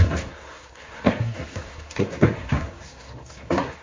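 Footsteps on wooden stair treads as people climb a steep staircase: a series of irregular knocks and creaks, about one every half second to a second.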